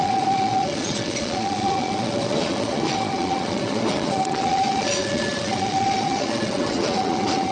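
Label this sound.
level crossing alarm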